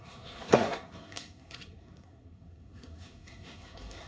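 Plastic wrap crinkling and foam inserts rubbing against the cardboard box as a laptop is lifted out of its packaging. The loudest rustle is about a second in, followed by lighter rustles and small taps.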